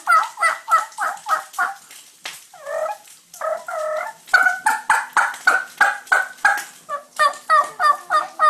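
A man imitating a wild turkey with his voice alone, no call device: runs of short two-pitched notes, about three to four a second, broken by a softer, rougher stretch near the middle and followed by a louder run, then another quick run near the end.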